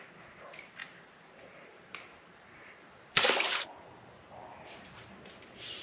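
A hooked crappie splashing at the water's surface as it is pulled up beside the dock: one short, sharp splash about three and a half seconds in.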